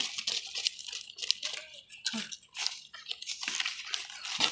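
Fresh sal leaves crinkling and crackling as hands fold and press them into a parcel around chicken, in quick irregular crackles.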